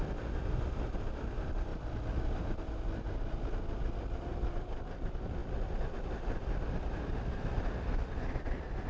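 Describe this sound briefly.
BMW motorcycle riding at speed, its engine note rising and falling gently, under a steady low rumble of wind on the microphone.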